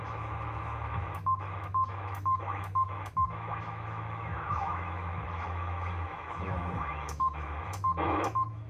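Retevis Ailunce HS4 10-meter radio's receiver hissing with band static through its speaker, over a low hum. A short high beep with a click sounds at each step of the tuning knob: five in quick succession about one and a half seconds in, then three more near the end.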